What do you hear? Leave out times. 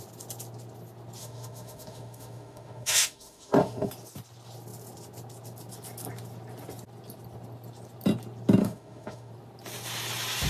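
Tools and small parts handled on a workbench: scattered sharp clicks and knocks, with several short bursts of hiss or rubbing, over a low steady hum.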